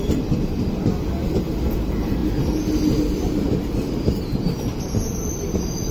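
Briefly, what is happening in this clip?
Indian Railways ICF passenger coaches running past on the adjacent track: a steady, loud rumble of wheels on rail.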